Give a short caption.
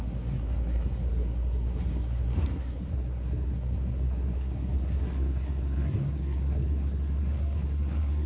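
Scania N230UD OmniCity double-decker bus under way, heard from on board: its five-cylinder diesel engine drones steadily through the cabin along with road noise.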